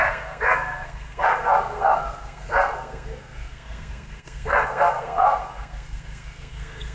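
Dog barking, about nine barks in three quick clusters, over a steady low rumble.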